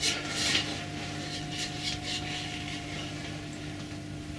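Short scraping and rubbing noises as the wet, rusty axe head is handled. There is a cluster about half a second to half a second in, then a few shorter scuffs later, over a faint steady hum.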